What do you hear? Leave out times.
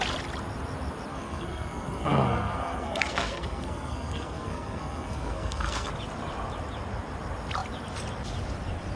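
A hooked tilapia splashing and thrashing at the surface of the water as it is played on a hand pole: short, scattered splashes over a steady low rumble.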